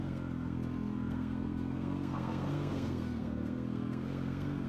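Honda Ruckus scooter's small single-cylinder four-stroke engine running at a low, steady throttle while riding. Its note dips and rises slightly partway through.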